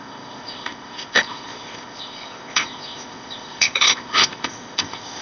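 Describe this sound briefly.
Steel combination wrenches clinking and clicking against the tight mounting nuts of a truck's spring brake chamber as they are worked loose with two wrenches, a little at a time.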